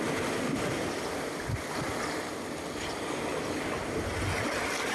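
Small sea waves washing in and out over a pebble shore: a steady, even wash of surf.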